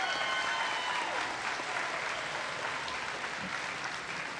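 A crowd applauding. Over the first second or so, one voice gives a long, high cheer above the clapping.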